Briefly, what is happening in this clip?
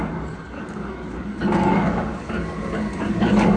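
A Waterbury #40 pusher-style machine running under its electric drive motor.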